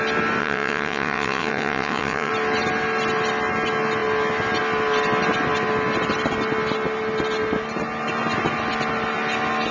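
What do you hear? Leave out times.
Outboard motor running steadily at towing speed, a loud, even engine note.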